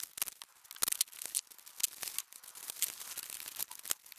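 Layers of plastic packing tape and plastic wrap being peeled, torn and cut open with scissors: irregular crackling, tearing and crinkling plastic.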